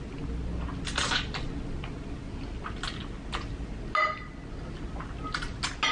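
Slurping and chewing of jjajangmyeon black bean noodles, with wooden chopsticks clinking against a plate. There is a hissy slurp about half a second in, then a sharp ringing clink about three and a half seconds in, the loudest sound, and a quick run of clicks with a second ringing clink near the end.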